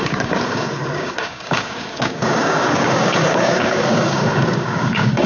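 Skateboard wheels rolling on rough concrete, with several sharp clacks of boards striking the ground, a cluster about a second and a half to two seconds in and more near the end.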